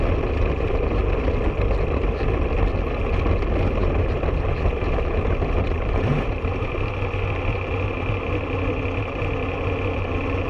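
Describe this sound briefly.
Sprint car V8 engines. Onboard, the car's engine runs steadily at low speed.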